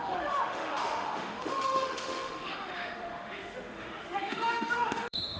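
Footballers' voices shouting on the pitch of an empty stadium, with the thuds of a football being kicked.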